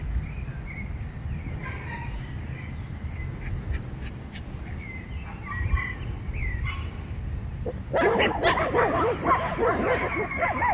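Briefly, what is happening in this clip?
Several small Papillon dogs barking.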